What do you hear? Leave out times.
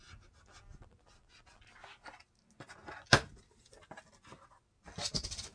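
Box cutter scratching along packing tape on a cardboard box.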